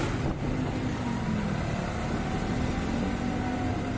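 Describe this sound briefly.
Motorcycle engine running under the rider, its pitch rising and falling again and again as the throttle is opened and closed, over a steady low wind rumble.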